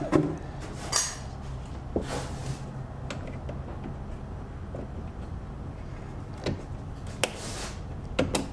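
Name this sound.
pliers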